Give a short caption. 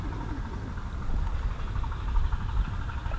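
Wind buffeting the microphone, a gusty low rumble over a steady outdoor hiss.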